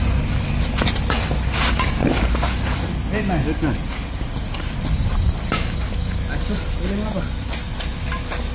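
Badminton rackets striking a shuttlecock in a rally: about six sharp cracks at uneven intervals, the loudest about two seconds in.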